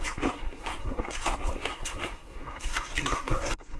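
Close-miked eating sounds: a person biting and chewing a soft, wet blue food, with many short wet clicks and smacks. Near the end the sound drops out for an instant.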